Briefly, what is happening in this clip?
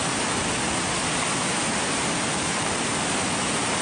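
Swift river rushing over boulders, a steady loud wash of whitewater.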